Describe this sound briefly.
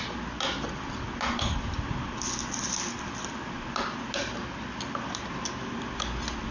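AA batteries being fitted one by one into the battery compartment of a plastic RC transmitter: irregular sharp clicks and clinks as each cell is pushed into place.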